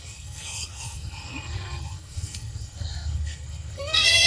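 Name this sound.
goat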